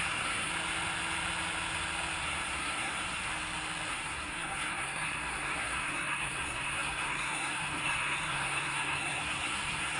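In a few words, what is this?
aircraft engine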